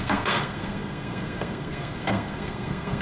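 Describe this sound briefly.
Screwdriver driving the small screws that hold a motherboard down in a computer case: faint, irregular clicks and ticks, about eight of them.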